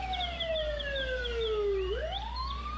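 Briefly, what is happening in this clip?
Emergency vehicle siren sounding a slow wail: each cycle rises quickly.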